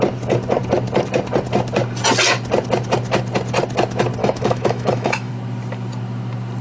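Chef's knife rapidly chopping steamed garlic on a plastic cutting board, a quick, even run of knocks that stops about five seconds in.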